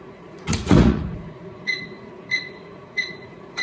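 Over-the-range microwave oven door swung shut with a thud about a second in, followed by four short keypad beeps roughly every two-thirds of a second as the cooking time is entered.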